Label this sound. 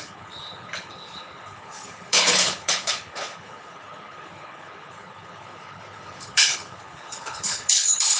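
tyre changer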